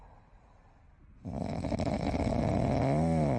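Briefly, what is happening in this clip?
A sleeping golden retriever snoring.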